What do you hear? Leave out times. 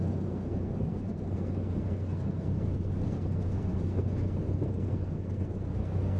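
Excursion boat's engine running steadily underway: an even low drone, with a rushing hiss above it.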